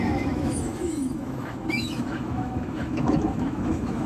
Soundscapes > Urban
final tram 29
finland, hervanta, tram